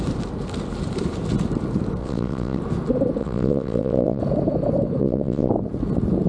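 Wind rushing over the microphone of a rider on a moving electric unicycle: a steady low rush that turns rougher and a little higher from about halfway through.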